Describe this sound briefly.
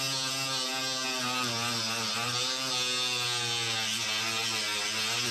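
Cordless rotary tool with a cutoff wheel spinning up and running free with a steady whine.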